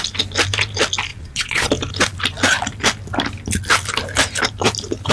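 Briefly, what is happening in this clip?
Close-miked eating: rapid wet chewing, lip smacks and mouth clicks of someone eating spicy chicken feet and pancakes.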